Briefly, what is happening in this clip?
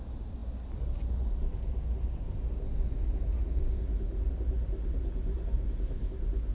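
Steady low rumble of a moving passenger train heard from inside the coach.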